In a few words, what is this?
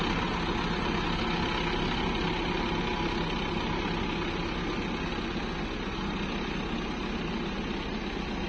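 tractor engine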